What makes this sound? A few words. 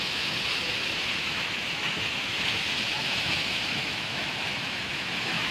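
waterfall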